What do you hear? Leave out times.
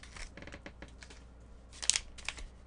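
Metallic foil pouch crinkling and crackling as it is pulled open and crumpled by hand.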